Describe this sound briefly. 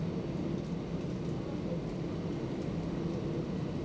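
Cabin noise of an Airbus A319 taxiing, heard inside the cabin over the wing: a steady low engine and rolling rumble.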